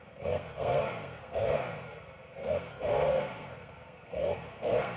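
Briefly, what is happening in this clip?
A Senix 46cc four-stroke chainsaw being pull-started from cold.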